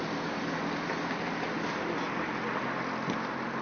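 A car engine idling steadily, with a steady low hum.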